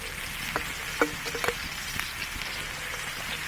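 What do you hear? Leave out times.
Kale, carrots and venison heart frying in a pan over a campfire: a steady sizzle with occasional sharp pops.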